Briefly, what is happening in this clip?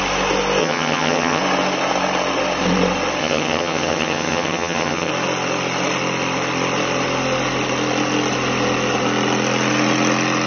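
Electric jigsaw running steadily as its blade cuts through a plywood panel along a marked line.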